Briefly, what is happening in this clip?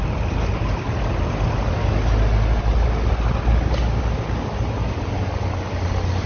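Engines of a line of vintage vehicles on a cobbled lane: an old tractor's engine chugging as it drives past.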